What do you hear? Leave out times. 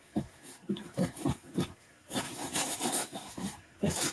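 Wooden spindles knocking and rattling against each other in a basket as it is handled and set down on the table: scattered light clicks and knocks.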